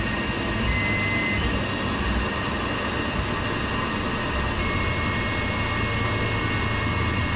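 Tormach CNC lathe peck-drilling the spinning workpiece under flood coolant: steady spindle and coolant-spray noise with a low hum. A high whine comes in briefly about a second in and again from about five seconds in.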